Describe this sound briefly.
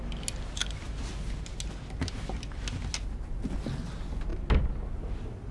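Scattered light clicks and knocks as a wardrobe of clothes on hangers is opened.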